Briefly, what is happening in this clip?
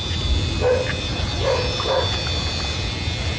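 Short animal calls, about six of them and some in quick pairs.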